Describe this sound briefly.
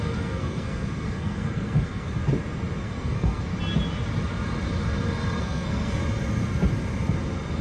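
Loud, steady low rumble of a train running, heard from inside the carriage.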